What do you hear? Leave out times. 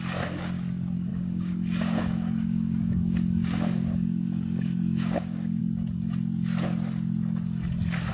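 Water being scooped and tossed out of a shallow ditch with a bucket.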